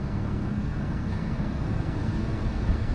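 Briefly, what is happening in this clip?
Komatsu PC220 LC excavator's diesel engine running steadily.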